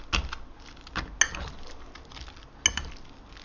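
Metal fork clinking and scraping against a ceramic bowl while mixing shredded fried chicken, mashed potato and gravy: irregular light taps, with sharper clicks about a second in and about two and a half seconds in.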